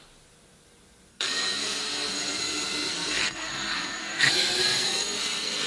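Cordless drill starting up about a second in and running steadily as it works into the wall, with a shift in tone partway through.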